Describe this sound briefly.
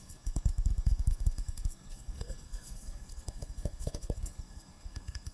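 Close-miked scratching and tapping on small objects.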